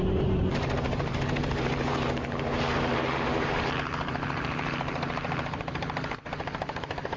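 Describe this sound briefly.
Helicopter in flight: the rotor beats rapidly and evenly over a steady low engine hum.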